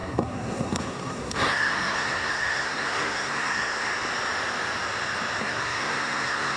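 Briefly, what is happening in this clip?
Electric heat gun blowing hot air to soften vinyl wrap film so it tacks down over a curve.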